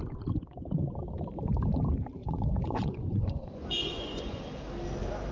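Muffled underwater rumble and bubbling from a camera held under the sea. About three and a half seconds in it cuts to open-air traffic sound with a high steady tone.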